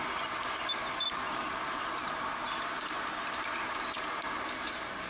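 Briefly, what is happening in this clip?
Steady outdoor background hiss, with scattered faint clicks and a few brief high chirps like small birds.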